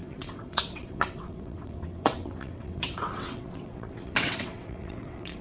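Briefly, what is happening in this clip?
A person biting and chewing pizza and chicken wings: scattered wet mouth clicks and crunches of pizza crust, over a faint steady hum.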